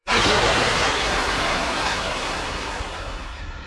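Small forest stream running over rocks: a steady rush of water that slowly fades toward the end.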